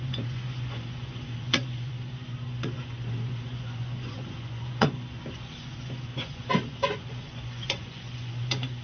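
Slotted steel spatula stirring keema in a frying pan. It knocks and scrapes against the pan with several sharp clicks, over a steady sizzle of the minced meat cooking on low heat.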